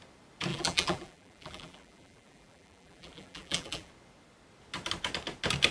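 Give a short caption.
Typing on a computer keyboard: irregular bursts of key clicks separated by short pauses, as code is entered.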